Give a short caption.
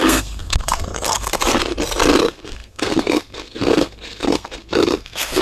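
A person biting and chewing mouthfuls of crushed ice.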